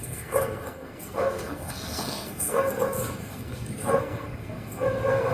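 An animal calling in short pitched bursts, five in all, about a second apart, over a low steady hum.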